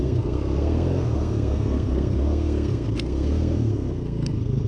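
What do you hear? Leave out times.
Suzuki DR-Z125L's small four-stroke single-cylinder engine revving up and down as the dirt bike is ridden over slippery wet ground, the revs rising and falling as the rear wheel struggles for grip.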